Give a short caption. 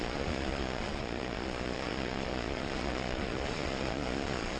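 Bass boat's outboard motor running at speed, with wind buffeting the microphone and water rushing past the hull.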